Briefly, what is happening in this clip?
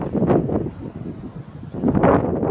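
Wind buffeting the phone's microphone in uneven gusts.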